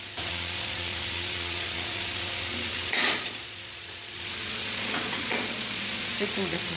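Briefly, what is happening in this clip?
Metal parts and tools clinking during assembly of a paper cutting machine.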